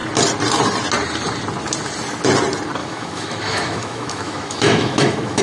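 Kitchenware knocking and clinking during cooking: about seven separate sharp knocks, the loudest about four and a half seconds in.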